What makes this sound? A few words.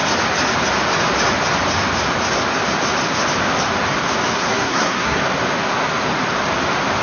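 rain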